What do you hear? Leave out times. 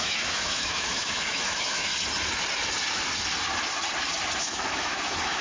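Three-cylinder Peppercorn A1 Pacific steam locomotive 60163 Tornado working hard up Shap with a railtour.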